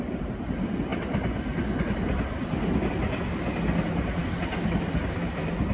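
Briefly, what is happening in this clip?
An electric commuter train passing on a far track, its wheels clattering over the rails.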